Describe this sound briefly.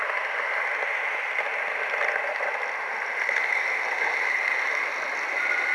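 H0-scale model train running on the layout track, heard from a wagon riding on the rails.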